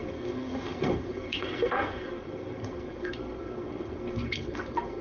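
A few short, wet clicks and taps, loudest about two seconds in, as a lather-loaded shaving brush and soap tub are handled.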